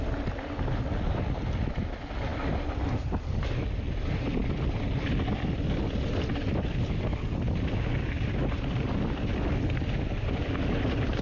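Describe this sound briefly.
Wind buffeting the microphone of a hardtail mountain bike rider moving at speed, over a steady low rumble of knobby tyres and the bike rattling on a loose dirt trail.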